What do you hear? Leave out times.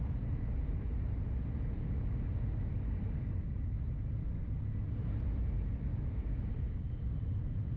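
Shinkansen bullet train running at speed through a tunnel, heard from inside the passenger cabin: a steady, loud rumble with a faint high whine above it.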